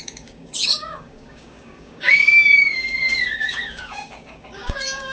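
Caged lovebirds calling: quick chirps, then a long shrill call that falls slightly in pitch about two seconds in. A sharp knock near the end.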